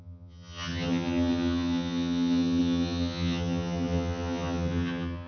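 Electric motors and propellers of a small FPV multirotor spinning up about half a second in with a quickly rising whine and holding a steady pitch through a short hop. The pitch dips briefly about three and a half seconds in, then winds down as the craft settles back onto the grass. A thin high whine runs along with the motors.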